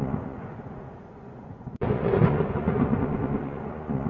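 Thunder rumbling and fading away. About one and a half seconds in it breaks off, and a fresh, louder thunderclap starts, rolls on and slowly dies down.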